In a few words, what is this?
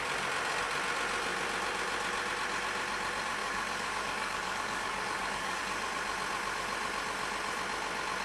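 tractor engine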